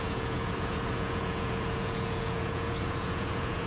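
Ship's engine-room machinery running with a loud, steady drone and a constant hum.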